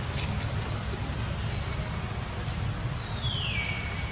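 Baby long-tailed macaque giving two high, thin squeaks: a short one about two seconds in, then a longer one that slides down in pitch and holds. A low rumbling noise on the microphone runs underneath.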